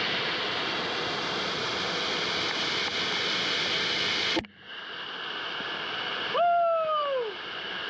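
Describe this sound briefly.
Waterfall pouring into a rocky plunge pool, a loud steady rush of water.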